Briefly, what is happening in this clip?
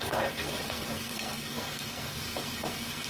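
Chopped onion sizzling as it fries in oil in a stainless steel pot.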